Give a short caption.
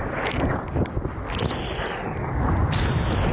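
Seawater splashing and rushing over a bodyboard close to the microphone, rising and falling in surges. It alternates with muffled churning as the microphone dips under the surface.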